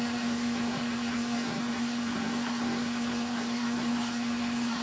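Steady hum of a Kearney & Trecker horizontal milling machine running, one unwavering pitched tone with fainter overtones above it.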